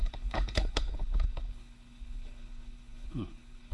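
Plastic model kit being handled and set standing on a cutting mat: a quick run of sharp plastic clicks and knocks in the first second and a half, then fewer, over a low rumble.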